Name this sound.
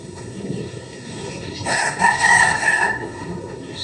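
rooster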